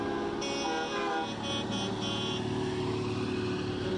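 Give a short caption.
Semi trucks roll past with their diesel engines running and sound their air horns.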